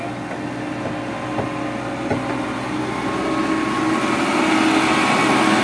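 Caterpillar 428E backhoe loader's diesel engine running steadily, growing louder over the last few seconds.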